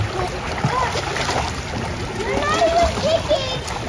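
Pool water splashing as children swim, with children's high-pitched voices calling out in the second half.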